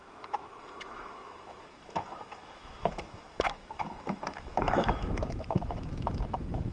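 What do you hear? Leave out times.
Handling noise in a small aluminium jon boat while a caught bass is unhooked with pliers: scattered sharp clicks and knocks.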